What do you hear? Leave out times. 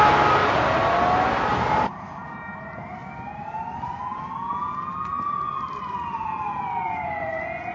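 Ambulance siren on a slow wail.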